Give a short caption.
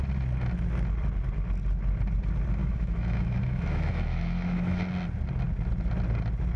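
Quad ATV engine running at low speed on a rough climb, its pitch shifting up and down as the throttle changes, with ride noise over it.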